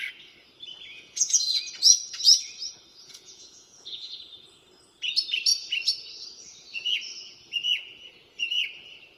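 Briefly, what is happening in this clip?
House finches chirping and singing, a run of quick warbled notes in clusters with short pauses between them.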